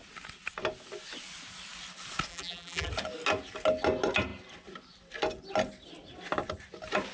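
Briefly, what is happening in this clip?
Irregular metallic clicks, clinks and knocks of hand tools and steel drum-brake hardware (springs, retaining pins and shoes) being worked loose on a van's rear brake backing plate, a few strikes ringing briefly. A faint steady hum runs underneath.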